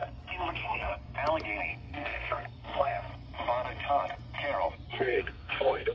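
NOAA Weather Radio's automated announcer voice reading out a list of county names, heard through a weather alert radio's small speaker with a narrow, tinny sound. A steady low hum runs underneath.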